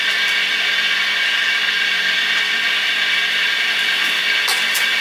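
Steady hiss and low hum from a 1941 Wards Airline tube radio's speaker, with faint steady whistles in the noise and a couple of sharp crackling clicks near the end.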